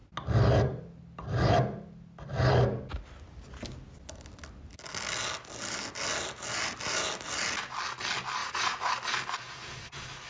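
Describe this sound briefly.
A part rubbed by hand back and forth on a sheet of sandpaper.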